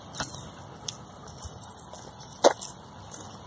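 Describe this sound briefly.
Metal chain leashes and collar chains clinking now and then as two dogs walk on them, with scattered faint clicks; quiet overall.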